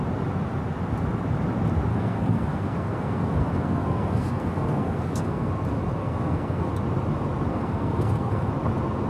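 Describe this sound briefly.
Steady road and engine noise heard from inside a car's cabin at highway speed, a low rumble with tyre hiss.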